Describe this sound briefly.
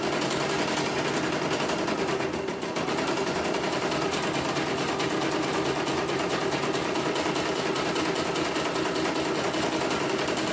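CNY computerised embroidery machine stitching a design, its needle bar clattering in a fast, even rhythm as the hoop unit moves the fabric. This is a test run of a machine that came in completely dead.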